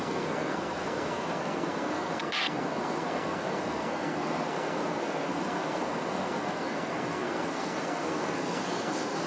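Steady rushing of airflow and engine noise inside a Boeing KC-135R tanker in flight, even and unchanging. A short, loud crackle of hiss cuts in briefly about two and a half seconds in.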